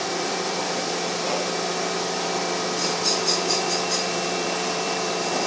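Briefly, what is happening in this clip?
CNC machining centre running, its table traversing on the axis drive with a steady machine hum and whine.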